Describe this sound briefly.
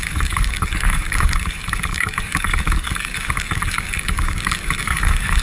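Cyclocross bike ridden over a snowy forest trail: a steady rumble of tyres on snow and wind, with constant small rattles and knocks from the bike over bumps.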